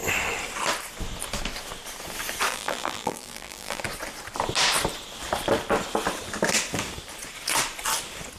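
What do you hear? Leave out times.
A large cardboard shipping box being handled and opened: irregular knocks and scrapes of cardboard, with rustling and tearing of the packaging.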